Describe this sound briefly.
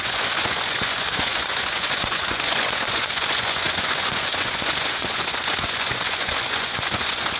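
Steady patter of icy rain falling on a surface, a dense hiss with many small irregular ticks.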